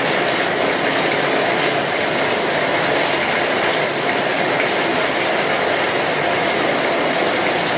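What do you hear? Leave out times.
Steady rain: a dense, even hiss of many small drops landing, with no change in level and no thunder.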